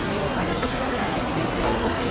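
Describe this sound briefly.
Fast-flowing floodwater rushing and churning, a steady noisy rush of water.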